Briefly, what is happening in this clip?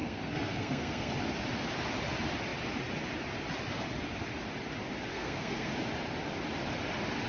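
Sea surf breaking and washing up a sandy beach: a steady rushing of small waves that swells and eases.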